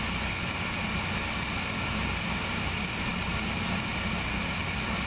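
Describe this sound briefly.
Cessna 172 in flight heard from a camera mounted on its wing: the steady drone of the piston engine and propeller mixed with wind rushing past the camera, unchanging throughout.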